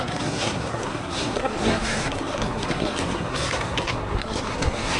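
French Bulldog puppies chewing and tearing at a whole raw chicken: irregular wet crunches and snaps of meat and small bones over a steady outdoor rumble.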